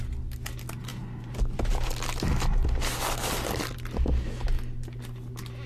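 Clear plastic wrap being torn and crinkled off a cardboard retail box, in irregular crackling bursts with light taps and knocks as the box is handled.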